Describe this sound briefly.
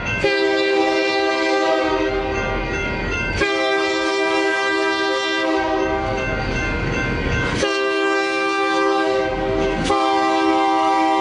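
Freight locomotive air horn sounding the grade-crossing signal: two long blasts, a short one and a long one.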